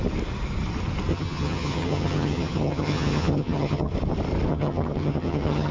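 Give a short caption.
Wind rushing over the camera microphone as a mountain bike rolls fast down a dirt singletrack, with steady tyre rumble and occasional sharp knocks and rattles from the bike over bumps.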